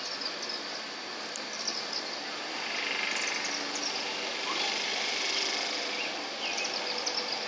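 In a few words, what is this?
bats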